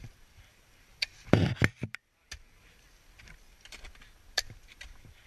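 Ice axes striking a frozen waterfall during a climb: a string of sharp knocks and ticks, the loudest a heavy double strike about a second in.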